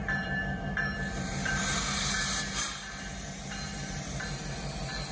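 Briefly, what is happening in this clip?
Diesel locomotive approaching and drawing alongside, its rumble growing steadily louder, with a bell ringing rapidly and steadily until shortly before it passes.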